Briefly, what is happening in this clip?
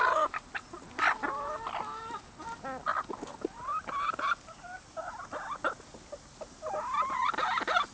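A backyard flock of hens and roosters clucking and calling over one another.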